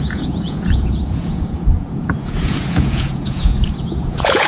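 Small birds chirping in quick, high, repeated notes, with a short splash near the end as a smallmouth bass is let back into the lake.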